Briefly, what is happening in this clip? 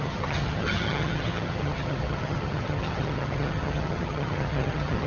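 Steady low electrical hum and hiss of an old recording's background noise.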